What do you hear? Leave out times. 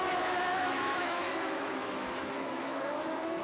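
Several modlite dirt-track race cars running laps together, their overlapping engine notes rising and falling as they accelerate and lift around the oval.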